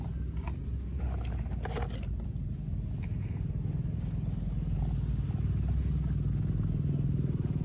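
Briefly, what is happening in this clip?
A motor vehicle passing by.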